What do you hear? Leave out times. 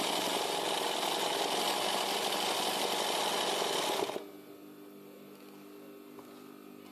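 Sewing machine stitching freehand embroidery at a steady fast pace, running in long stretches.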